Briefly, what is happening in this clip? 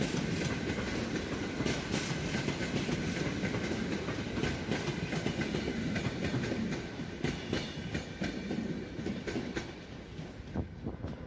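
Polish EP09 electric locomotive hauling a rake of Intercity passenger coaches into the station, close by, with the wheels clattering over the rail joints.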